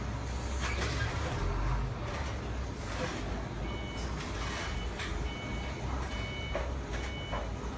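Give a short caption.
A vehicle's engine running with a low rumble, with scattered knocks and clatter.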